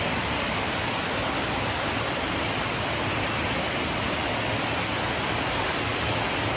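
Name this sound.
rain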